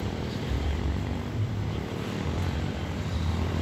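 Motorcycle engines running inside a steel-mesh globe of death, a steady drone that shifts up and down in pitch as the riders circle.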